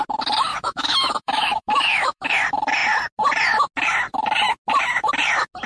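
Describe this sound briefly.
White-breasted waterhen (ruak-ruak) lure call: harsh calls repeated rapidly over and over, broken by short silent gaps.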